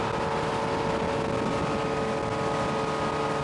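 Mestra 240 motorboat's sterndrive engine running steadily at high cruising speed, a steady engine tone over the rush of the hull on the water.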